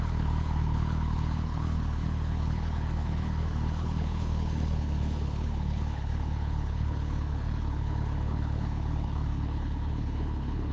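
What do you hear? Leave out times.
2020 Kawasaki Z900's 948 cc inline-four idling steadily through an SP Engineering aftermarket exhaust.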